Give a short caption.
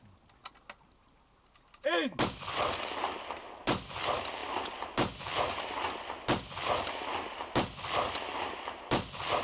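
Rifle shots from prone target shooters firing a rapid series.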